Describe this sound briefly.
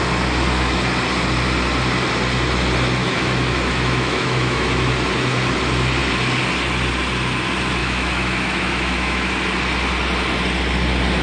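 Weichai WP6B144 diesel engine running steadily under load, driving a 30-inch axial-flow pump, with water rushing from the pump outlet.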